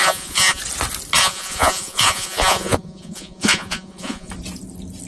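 Konjac noodles in sauce being tossed and stirred in a bowl with chopsticks: a wet stirring sound with sharp clicks about twice a second. About three seconds in this gives way to fainter, scattered clicks and taps.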